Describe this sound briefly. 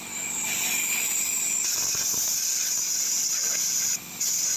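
Compressed-air blow gun hissing in long blasts with several short breaks, blowing blistered paint off a metal licence plate.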